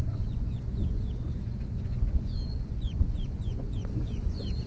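Birds calling in the lakeside marsh grass, a run of short chirps that each fall in pitch, over a steady low rumble of wind on the microphone.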